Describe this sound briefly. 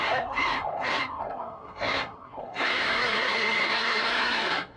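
Cordless drill with a quarter-inch socket driving screws into a metal window-blind bracket: a series of short trigger bursts.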